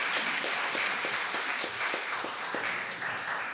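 Audience applauding in a theatre, dense clapping that fades out near the end.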